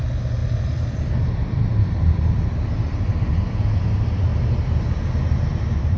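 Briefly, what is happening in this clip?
Steady low rumble of idling car and truck engines with background traffic noise.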